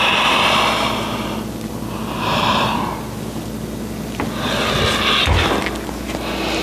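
A person breathing audibly in slow breaths. About five seconds in, a single thump as bare feet land on a yoga mat after hopping forward from downward dog.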